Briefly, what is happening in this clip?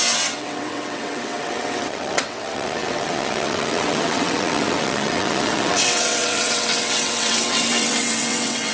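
Table saw running.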